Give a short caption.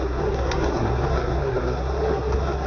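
Kubota M6040SU tractor's diesel engine running steadily under load while the tractor works a field pulling a disc plough.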